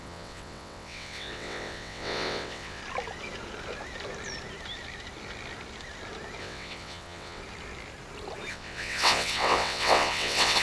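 Water splashing and sloshing in a quick irregular run, starting about eight and a half seconds in after a quiet stretch.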